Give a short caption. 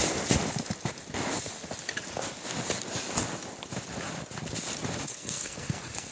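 Footsteps crunching and rustling through deep snow on improvised snowshoes of alder sticks and spruce boughs, in a rapid uneven run of steps.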